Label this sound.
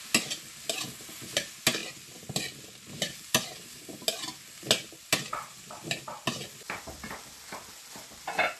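frying food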